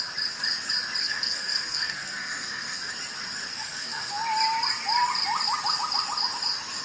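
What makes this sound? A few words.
insect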